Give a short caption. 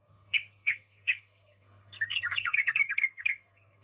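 Female yellow-vented bulbul (trucukan) calling in breeding condition, the 'ngecuplik' call used as a lure to set males singing.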